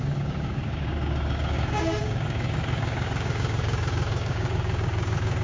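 John Deere 5050D tractor's three-cylinder diesel engine running steadily at low revs. Two brief higher-pitched tones cut in, one at the start and one about two seconds in.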